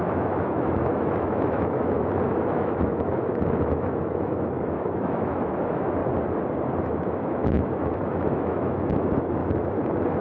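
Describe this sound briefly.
Wind buffeting the microphone of a bicycle-mounted camera on a fast road descent at about 32 to 40 mph.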